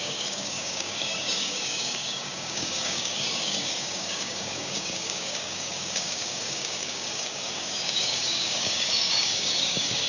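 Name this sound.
workshop machinery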